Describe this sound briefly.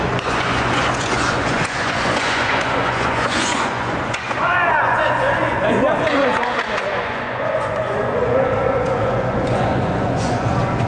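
Ice hockey play: skate blades scraping across the ice and several sharp clacks of sticks and puck, with players' indistinct voices.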